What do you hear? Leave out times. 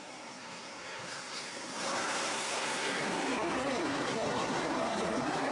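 Carrier jet engines: a rising turbine whine as a jet approaches.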